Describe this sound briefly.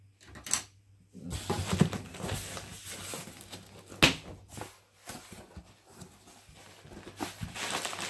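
A cardboard box being opened and unpacked: packing tape tearing, cardboard flaps and a loose cardboard sheet handled, and bubble wrap crinkling.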